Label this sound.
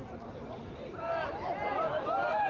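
voices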